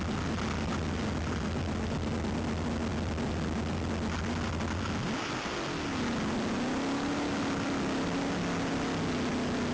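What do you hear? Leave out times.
Front-engine dragster's V8 with open zoomie headers running at a loud, steady idle.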